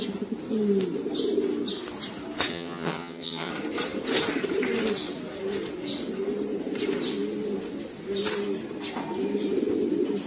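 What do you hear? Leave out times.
Domestic pigeons cooing without a break, several low rolling coos overlapping one another, with scattered light clicks and taps.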